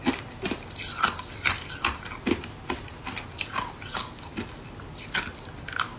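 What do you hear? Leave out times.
Matcha-dusted ice being bitten and crunched between the teeth and chewed.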